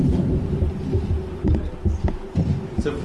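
Microphone handling noise: dull thumps, rubbing and a few sharper knocks as the mic is worked against its stand and clip, heard through the hall's PA over a steady low hum. The sharpest knocks come right at the start, a little past halfway and near the end.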